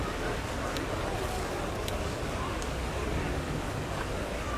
Monastiraki Plaza Athens, Greece - street sounds in the plaza